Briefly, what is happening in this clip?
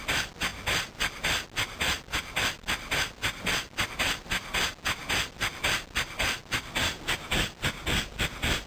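Homemade single-cylinder oscillating (wobbler) model engine with a 3/4-inch aluminium piston, running steadily and exhausting in rapid, even hissing puffs.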